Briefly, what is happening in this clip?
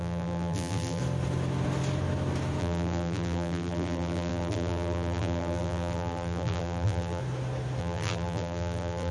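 2007 New Flyer D40LF transit bus with its 8.9-litre Cummins ISL diesel, heard from on board while riding. A steady engine drone and a whine that slowly falls in pitch as the bus slows.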